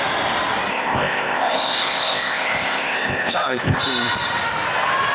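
Reverberant babble of many voices in a large sports hall, with scattered thuds of balls hitting the hard floor and one sharper thump about three and a half seconds in.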